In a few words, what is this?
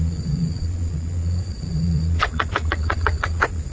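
clicks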